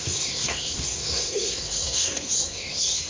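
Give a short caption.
Many small birds chirping and tweeting continuously.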